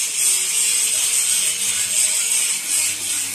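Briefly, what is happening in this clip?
Handheld angle grinder cutting steel, its disc giving a harsh, hissing grind over the motor's whine.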